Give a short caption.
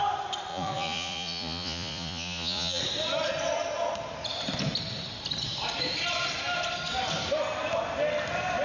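Voices of basketball players and onlookers calling out during a game, echoing in a gym, with a basketball bouncing on the hardwood floor now and then.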